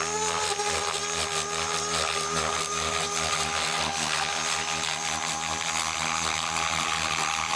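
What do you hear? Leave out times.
Electric Tron 7.0 RC helicopter in flight: the Xnova brushless motor's whine and the main rotor blades' whooshing chop. The pitch rises and falls as the helicopter is thrown through aerobatic manoeuvres.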